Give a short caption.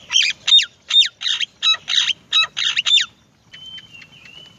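Great myna nestlings begging.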